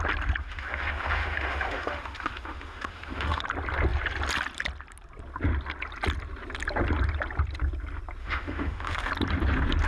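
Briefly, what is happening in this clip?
Seawater splashing and sloshing over a surfboard and against a board-mounted GoPro Hero3 as small waves wash across the deck, in irregular splashes over a steady low rumble.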